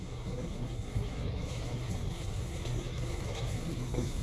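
Boat engine running steadily with an even low hum, under a wash of water and wind noise.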